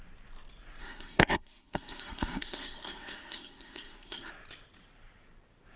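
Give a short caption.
Paintball markers firing.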